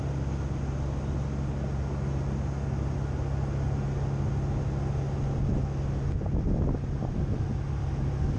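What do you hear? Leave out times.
River ferry's engine running with a steady hum while wind buffets the deck-mounted microphone.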